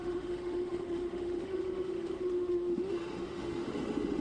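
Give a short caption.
The electric motor of a Razor Crazy Cart ride-on kart whining steadily as it drives along.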